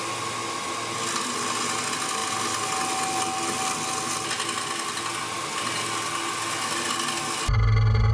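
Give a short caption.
A few light clicks over near quiet.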